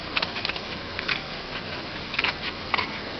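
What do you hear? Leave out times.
A small knife scraping and cutting the stem of a freshly picked porcini mushroom, trimming it clean. The sound is faint and irregular, scattered scrapes and light clicks.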